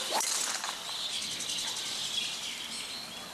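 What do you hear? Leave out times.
Golf club striking the ball on a tee shot.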